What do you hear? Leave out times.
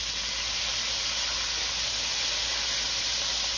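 Two whole pigeons frying in hot oil in an aluminium pot: a steady sizzle, with a few light clicks and scrapes of a metal spatula turning them.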